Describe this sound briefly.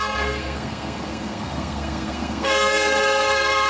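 The diesel engine of a Chinese farm tractor-truck running steadily as it hauls a bed heavily overloaded with boulders.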